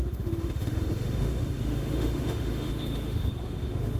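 Motorcycle engine running steadily while being ridden along a rough dirt track, a continuous low drone.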